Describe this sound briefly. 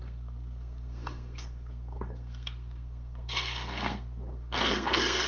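Slurping milk from a cereal bowl held to the mouth.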